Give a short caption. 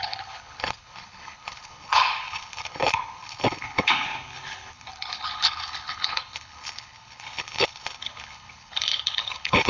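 Metal engine parts clinking and scraping as the main bearing caps are handled and set over the studs onto the crankshaft of an Alfa Romeo 1600 engine block. Scattered sharp clinks.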